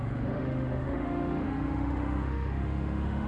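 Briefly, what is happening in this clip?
Yamaha Kodiak 700 ATV's single-cylinder four-stroke engine running while riding, its pitch rising and falling as the throttle is opened and eased off.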